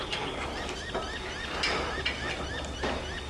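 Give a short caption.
Hand-wound engine stand turning an engine block over: faint clicks and a run of quick, small squeaks from its crank and gearing.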